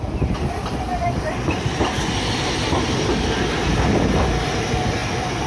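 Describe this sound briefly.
Hakodate city tram running on street track and passing close at low speed.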